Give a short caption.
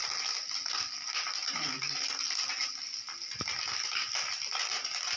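Small puti fish frying in hot oil in a steel karahi, sizzling steadily with many small crackles and pops. A metal spatula stirs them, clinking and knocking against the pan now and then.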